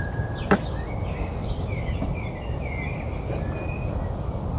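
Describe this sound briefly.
Small songbirds chirping repeatedly over a steady low background hum of wind and distant noise.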